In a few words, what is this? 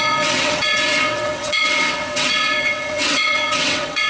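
steam locomotive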